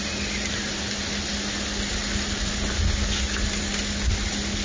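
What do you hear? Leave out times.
Ice pellets (sleet) falling with a steady pattering hiss.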